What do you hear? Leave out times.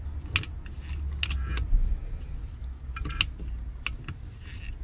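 Honda G35 recoil starter being turned by hand, its metal pulley and ratchet pawl giving a series of irregular light clicks and short rattles over a low rumble.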